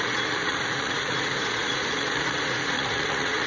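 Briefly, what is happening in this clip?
New Holland 7630 tractor running with its articulated side mower (roçadeira) at work, a steady engine drone that grows gradually louder as the tractor approaches.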